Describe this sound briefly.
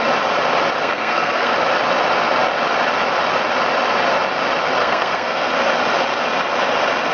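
Handheld gas torch burning with a steady hiss, its flame played over melted wax.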